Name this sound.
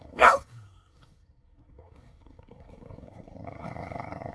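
dog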